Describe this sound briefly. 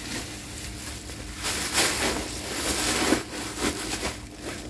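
Rustling and scraping of a fabric handbag being handled and turned over.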